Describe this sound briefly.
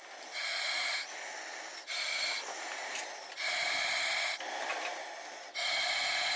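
Breathing through a firefighter's oxygen mask.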